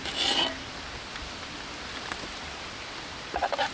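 Serving spoon clinking against dishes: a few sharp clicks near the end over a steady hiss, with a brief voice-like sound at the start.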